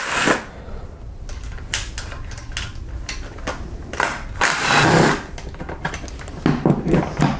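Tool work on the last valve cover bolts of a Kia 2.4 GDI engine: two short noisy bursts, one just under half a second in and one about four and a half seconds in, with scattered metallic clicks and clinks between them, several close together near the end.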